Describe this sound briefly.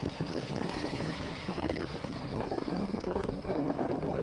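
Strong wind buffeting the microphone in loud, uneven gusts, over the wash of ocean surf breaking and running up the sand.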